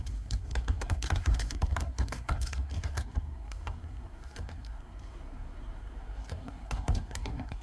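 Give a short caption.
Typing on a computer keyboard.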